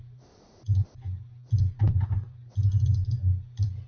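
Computer keyboard typing and mouse clicks in short bursts, with one sharp click about two seconds in.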